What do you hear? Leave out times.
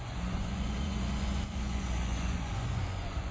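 Heavy Mack truck's diesel engine running steadily.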